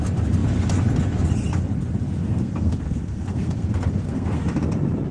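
Scattered light knocks and clicks as a person climbs out over a sprint car's frame tubing, heard over a steady low rumble.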